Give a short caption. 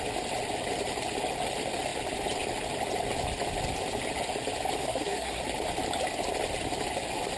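Small pond waterfall spilling over rocks into a garden pond: a steady, dull rush of falling water.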